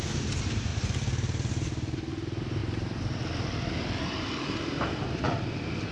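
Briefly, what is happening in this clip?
Street traffic dominated by motorbikes, their small engines running and passing close by as a steady low drone.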